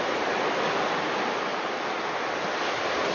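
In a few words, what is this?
ocean waves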